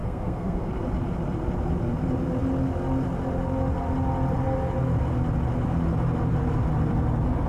Soundscapes > Urban
City Traffic
Recorded in Grand Junction, CO on North Avenue. TASCAM DR-05X.
Cars, Motorcycle, Streets